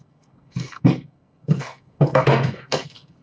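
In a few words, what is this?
plastic wrap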